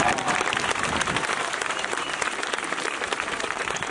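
Audience of children and adults applauding: dense, steady clapping, with a few high voices calling out right at the start.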